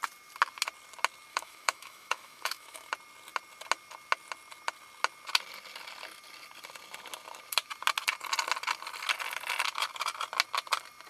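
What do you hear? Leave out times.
Parts from a Dayton 2 hp electric motor being washed by hand in a parts-washer sink: frequent clinks and knocks of the metal housing and end cover against the basin, with wet scrubbing, over a faint steady whine.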